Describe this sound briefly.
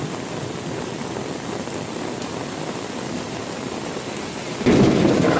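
Steady rain with thunder.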